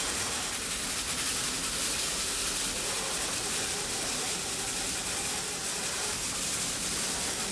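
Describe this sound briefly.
Ride noise from an open passenger car of a narrow-gauge steam train under way: a steady, loud rumble and rattle of the train running on the rails.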